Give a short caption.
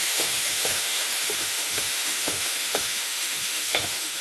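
Octopus, pork and garlic stir-frying in a steel wok: a steady sizzle of hot oil, with frequent clicks and scrapes of the spatula against the wok as the pieces are turned.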